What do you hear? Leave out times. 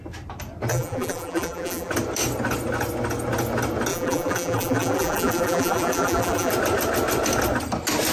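Domestic electric sewing machine stitching a seam in fabric.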